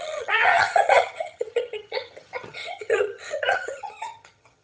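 A person laughing in a long run of giggles that dies away near the end.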